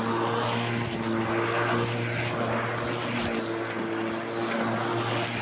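Lawn mower engine running steadily at a constant pitch.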